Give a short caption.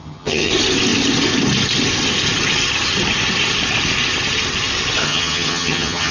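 Water running from a bathroom sink mixer tap into the basin while hands are washed under the stream.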